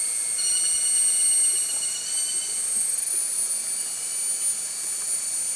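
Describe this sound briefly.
A chorus of forest insects.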